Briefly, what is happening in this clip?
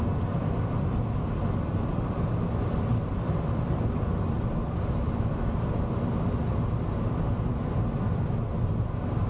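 Steady engine and road rumble heard inside the cabin of a Vauxhall Agila driving along at an even pace.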